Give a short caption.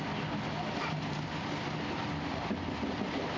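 Inside a moving 12-series passenger coach (SuHaFu 12): steady rumble of the wheels on the rails, with the drone of the coach's underfloor diesel generator engine running underneath and a few faint clicks.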